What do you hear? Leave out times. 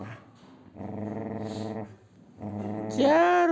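Chocolate Labrador growling in a run of short rough bursts while tugging on a rope toy.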